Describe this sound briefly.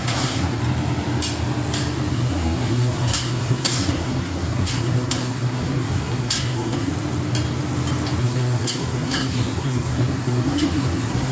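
Food sizzling on a flat-top steel griddle over a steady low hum.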